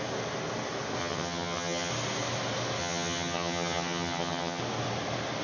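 Steady fan-like rushing noise with a low hum underneath, level throughout with no distinct knocks or clicks; it turns a little brighter and hissier for a couple of seconds midway.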